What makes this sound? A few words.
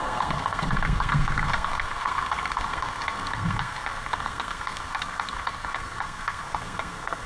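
crowd clapping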